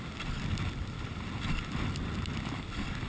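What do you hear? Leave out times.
Rossignol skis sliding and scraping over groomed snow.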